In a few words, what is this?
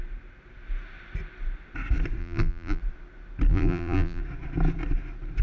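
ladder climbing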